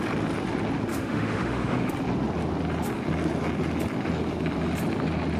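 Steady rushing wind noise on a bicycle-mounted camera's microphone, mixed with the rumble of bicycle tyres rolling over packed snow.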